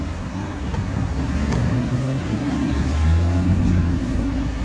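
Road traffic: a motor vehicle's engine running close by, a low rumble that grows louder about three seconds in.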